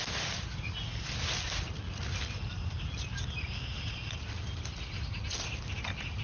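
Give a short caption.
Grass and plastic litter rustling and crackling as a hand pushes through them close to the microphone.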